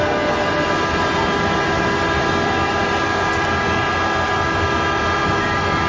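Several ship horns sounding together in one long, unbroken blast of many mixed tones, the customary salute as a jack-up drilling rig is launched. A rushing wash of water runs underneath as the rig's hull moves into the sea.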